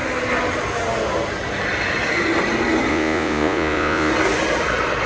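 Steady store background noise: a continuous hum with a few faint tones in it.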